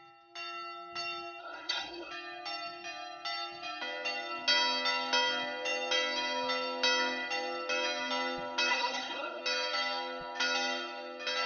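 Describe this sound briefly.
Church bells ringing in a full peal.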